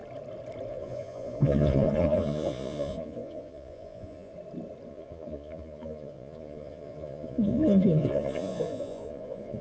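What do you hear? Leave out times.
A scuba diver's breathing heard underwater.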